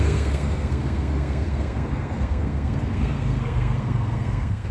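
Motor vehicle engine running, over steady road-traffic noise.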